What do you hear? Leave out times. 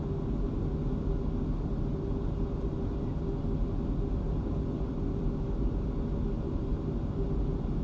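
Boeing 737-500's CFM56-3 turbofan engines running steadily at taxi power, heard from inside the cabin: a constant low rumble with a steady hum over it.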